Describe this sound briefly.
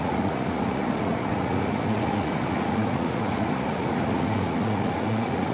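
Steady mechanical hum of a running machine or engine: a constant low drone with a faint high whine, unchanging throughout.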